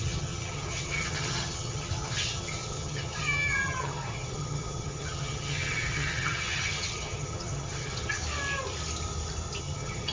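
A cat meowing twice during a bath: a falling call about a third of the way in and a shorter one near the end. These are the cries of a cat frightened of the water. Under the meows runs the steady hiss of a handheld shower.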